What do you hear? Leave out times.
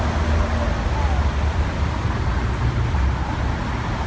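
Steady city traffic rumble.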